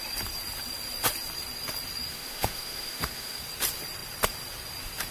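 Footsteps on dry leaf litter and twigs along a forest trail, one crunching step about every two-thirds of a second, over a steady high-pitched whine.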